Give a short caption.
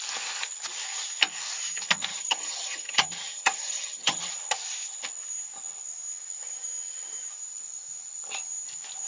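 Wet slaps, scrapes and small clicks of bare hands mixing and spreading cement mortar, dense after a quieter start.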